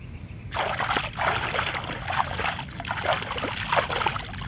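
Hands splashing and churning in shallow, muddy water, a quick irregular run of splashes beginning less than a second in.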